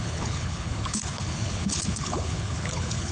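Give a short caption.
Steady low wind rumble on the microphone.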